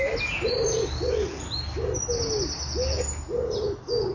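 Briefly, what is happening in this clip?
Small songbirds chirping.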